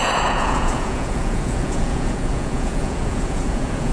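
Tokyu commuter train at a station platform: a sharp hiss of released air fades away within the first second, leaving a steady low rumble.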